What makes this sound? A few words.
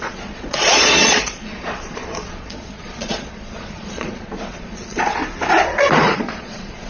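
cordless drill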